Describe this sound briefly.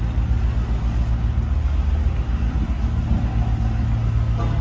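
Diesel engine of a self-propelled modular transporter, running with a steady low drone as it moves a heavy process module.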